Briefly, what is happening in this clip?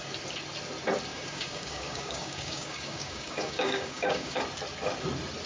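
Battered chicken pakoras deep-frying in a pan of hot oil: a steady bubbling sizzle, broken by several brief sharp knocks.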